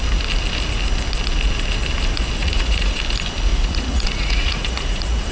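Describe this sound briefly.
Mountain bike rolling along a dirt singletrack, picked up by a camera riding with it: a steady low rumble of vibration and wind under a continuous run of small clicks and rattles from the tyres and bike.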